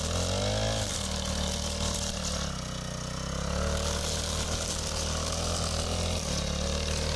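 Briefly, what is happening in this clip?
Small four-stroke engine of a wheeled brush cutter running at high speed as its spinning head cuts through tall grass. The revs drop and climb back several times.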